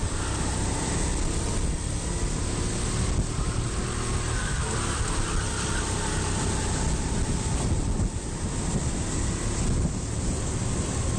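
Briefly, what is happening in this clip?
Vehicle engines running steadily, with a faint tone that drifts slowly up and down in pitch.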